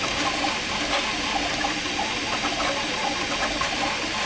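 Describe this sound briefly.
Prusa MK4 3D printer printing a Benchy at high speed with input shaping: the stepper motors whir in shifting tones as the print head darts about, over a steady hiss with frequent small ticks.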